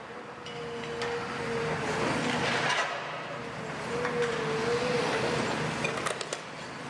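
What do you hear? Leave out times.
Demolition excavator working a steel roof frame.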